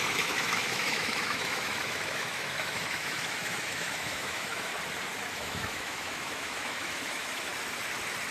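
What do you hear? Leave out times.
Rainwater runoff cascading down a narrow rock channel.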